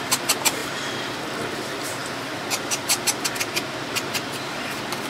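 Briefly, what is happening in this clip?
Ink blending tool dabbed and rubbed along the edges of paper cut-outs: faint, irregular scratchy taps in short runs.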